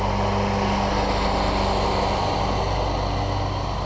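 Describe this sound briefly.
Scag Cheetah zero-turn mower running steadily while cutting grass.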